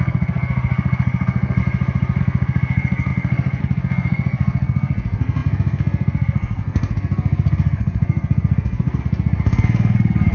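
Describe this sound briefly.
Gravely Professional two-wheel tractor's 13.5 Robin-Subaru engine running steadily, with a steady high whine above the engine note.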